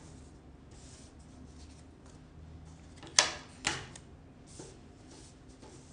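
Hands handling paper cut-outs and pipe cleaners on a tabletop: faint rustling, with two sharp knocks about three and a half seconds in, close together, and a softer one a second later.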